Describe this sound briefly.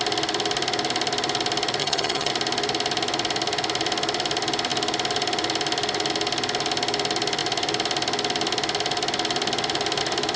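Film projector rattling steadily as it runs the film.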